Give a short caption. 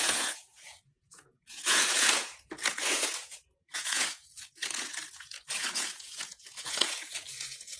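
Clear plastic stretch wrap being torn and pulled off a computer monitor by hand: irregular bursts of crinkling and tearing film with short pauses between.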